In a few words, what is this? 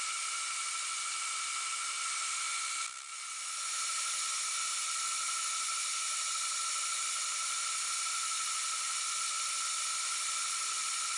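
milling machine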